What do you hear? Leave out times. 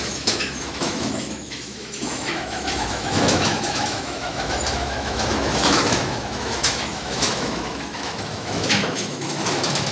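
Domestic pigeons cooing, with wings flapping and several sharp wing claps in between, in a small echoing room.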